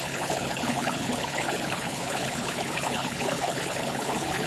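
Water splashing and trickling steadily into a pond.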